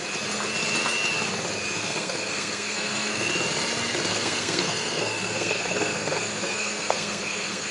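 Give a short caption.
Electric hand mixer running steadily, its beaters whisking cake batter in a bowl: a constant motor whine that wavers slightly in pitch.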